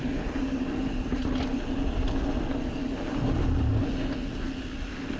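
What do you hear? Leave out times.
Mountain bike rolling fast down a dirt singletrack: a steady hum from the wheels, with rattles over bumps and wind noise on the mic.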